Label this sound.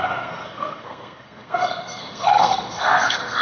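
animal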